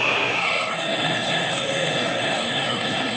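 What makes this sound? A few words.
grain mill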